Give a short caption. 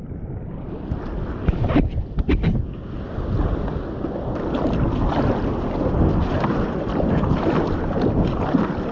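Water rushing and splashing against a fishing kayak as it is paddled in through the surf, with wind buffeting the microphone.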